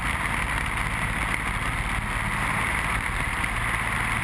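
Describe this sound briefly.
Briggs & Stratton Animal single-cylinder four-stroke racing kart engine running under way at racing speed, heard from on board the kart. The sound stays steady throughout.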